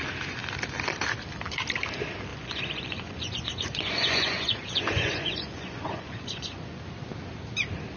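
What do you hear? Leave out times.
Water splashing and sloshing now and then at the river's edge. A few splashes are sharp and a couple are longer, with faint bird chirps in between.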